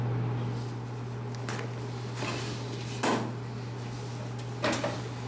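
A few short, sharp knocks and scrapes from a cardboard box costume being handled and lifted. The loudest knock comes about three seconds in, and a steady low hum runs underneath.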